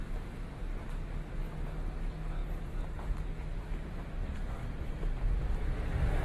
Zhongshan District, Taipei City - Walking through the small streets
Walking through the small streets, Environmental sounds, Motorcycle sound, Traffic Sound, Binaural recordings, Zoom H4n+ Soundman OKM II
Taipei City, Taiwan, February 2014